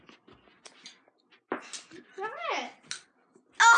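A girl's brief vocal sounds: a short sung or hummed exclamation that rises and falls in pitch about halfway through, and a loud exclamation starting just before the end, with a few faint clicks in between.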